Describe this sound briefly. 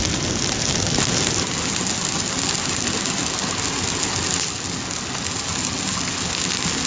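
Campfire crackling: scattered sharp pops over a steady high hiss.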